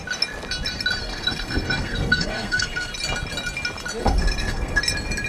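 A bird dog's collar bell jingling irregularly as the dog runs, over wind rumbling on the microphone that swells near the end.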